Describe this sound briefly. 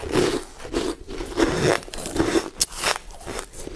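Close-miked biting and chewing of crunchy balls of frozen food: a dense run of crisp crunches and crackles, heavier in a few spells where fresh bites are taken.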